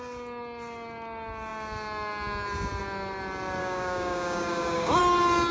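Fire engine siren sounding a long, slowly falling wail that jumps sharply back up in pitch about five seconds in and starts falling again, over the truck's engine rumble. It grows louder as the engine approaches.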